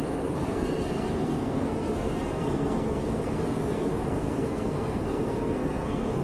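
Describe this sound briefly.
Steady cabin noise of a jet airliner in cruise, the engine and rushing airflow heard from a window seat beside the wing-mounted engine.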